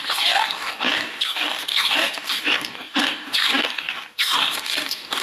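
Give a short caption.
Close-up chewing and biting of a lump of frozen crushed ice: a dense, continuous run of crisp crunches and crackles as the ice breaks between the teeth.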